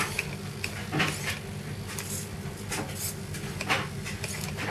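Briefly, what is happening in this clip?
MeArm acrylic robot arm moving under joystick control.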